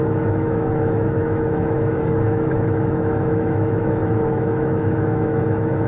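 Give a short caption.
Kubota M6-131 tractor's diesel engine running steadily under load while pulling a Kuhn GMD 800 disc mower, heard from inside the closed cab. It is a constant low drone with two steady whining tones over it.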